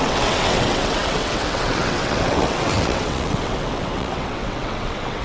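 Small surf washing in over the sand in the shallows, a steady rushing wash of water, with wind buffeting the microphone.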